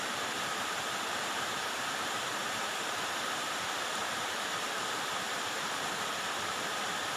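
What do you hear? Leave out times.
Heavy rain pouring steadily, an even hiss of water.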